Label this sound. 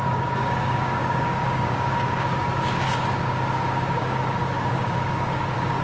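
hum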